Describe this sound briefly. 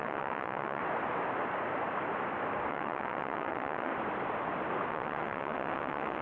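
Mountain stream rushing over rocks and through small riffles.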